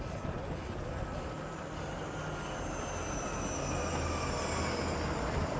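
A city bus passing close in the opposite direction, its high drive whine falling in pitch as it goes by and its rumble loudest a little after the middle. Underneath is the steady rumble and wind noise of riding a bicycle on pavement.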